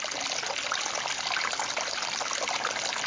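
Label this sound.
waterfall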